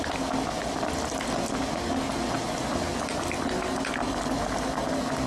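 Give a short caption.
Anchovy stock at a rolling boil in a black earthenware pot, bubbling with a steady stream of small pops.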